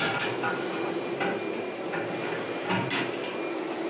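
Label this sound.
wire mesh fence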